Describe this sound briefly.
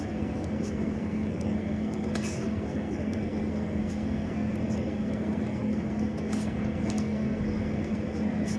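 A steady low electrical hum, with faint scratches of a pen writing on paper now and then.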